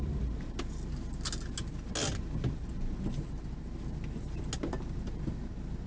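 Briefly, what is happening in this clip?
Jeep Grand Cherokee ZJ's engine idling with a low, steady hum, heard from inside the cab, with a few light clicks and jangles of loose items rattling in the cab.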